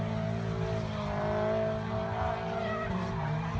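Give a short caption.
Drift cars' engines revving hard, the pitch climbing and falling as the throttle is worked, with tyres screeching as the cars slide sideways.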